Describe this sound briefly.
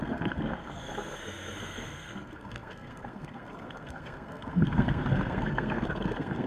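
Scuba regulator breathing heard underwater.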